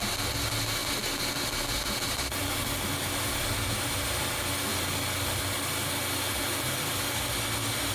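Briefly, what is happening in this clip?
TIG welding arc on steel, a steady hiss, as the high-carbon steel strip is welded to the stainless cleaver body with 309 filler rod.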